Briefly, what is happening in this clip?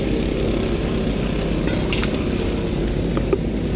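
Small engine running steadily, a constant motor drone with a few faint clicks over it.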